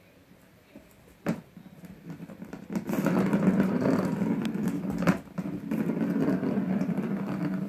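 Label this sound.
ball track toy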